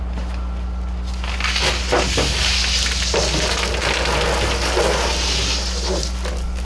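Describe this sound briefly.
Garden hose spray hitting a charred, fire-damaged microwave.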